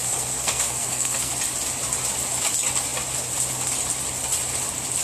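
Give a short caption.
Heavy rain pouring steadily, with dense pattering of drops on leaves and on a black plastic cover. A steady high hiss and a faint low hum run under it throughout.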